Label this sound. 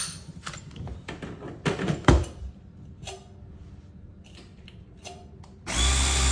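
press tool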